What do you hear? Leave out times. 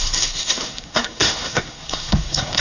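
Plastic shrink wrap being torn and peeled off a cardboard trading-card box, crinkling.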